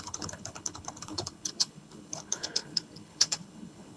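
Typing on a computer keyboard: faint, irregular keystrokes in quick runs, a few clicks louder than the rest, two of them about three and a half seconds in.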